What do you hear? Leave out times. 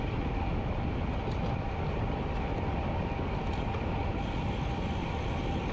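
Wind rushing over an action camera's microphone while riding a road bike at speed, with the tyres humming on pavement and a steady whine running throughout.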